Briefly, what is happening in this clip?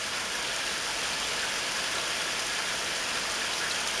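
Heavy rain falling steadily, a constant even hiss that does not let up.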